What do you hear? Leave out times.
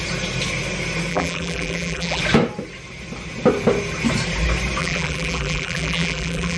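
Kitchen tap running in a steady rush, with a few sharp clinks and knocks of dishes.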